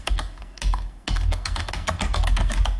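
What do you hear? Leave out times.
Typing on a computer keyboard: quick runs of keystrokes.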